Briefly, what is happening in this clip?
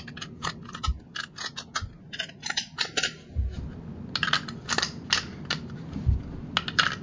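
Speed Beez lever loader working 9mm cartridges into a Sig Sauer P365 12-round magazine: a long run of sharp plastic-and-metal clicks as each round is pushed down by the lever and slid in under the feed lips.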